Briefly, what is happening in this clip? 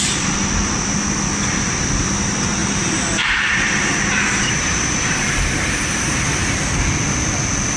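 Steady machinery noise of a running HDPE blown film extrusion line, with a thin, steady high whine.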